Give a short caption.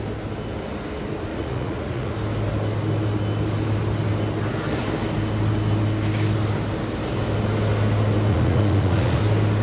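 Steady low hum of the electric-motor-driven machinery of a rotary biochar carbonization furnace line, with its feed conveyor and drum drives running.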